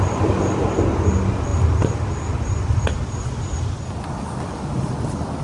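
An insect chirping in a thin, high, pulsing trill about three times a second, which stops about three and a half seconds in, over a low steady outdoor rumble. Two sharp taps come about one and a half and two and a half seconds in.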